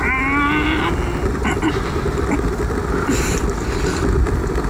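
Person eating hard seafood with the mouth full: a closed-mouth "mmm" hum lasting about a second near the start, rising slightly in pitch, then a couple of sharp clicks as she bites. A steady low rumble lies underneath.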